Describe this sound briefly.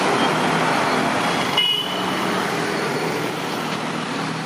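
Passenger train coaches rolling along the track, a steady rumble of wheels on rail that fades slowly as the train moves away.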